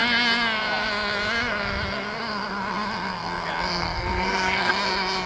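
Novarossi .46 nitro glow engine of an RC speedboat running at high revs as the boat races across the water, its high-pitched whine wavering in pitch and fading somewhat after about two seconds as the boat moves away. There is a brief click near the end.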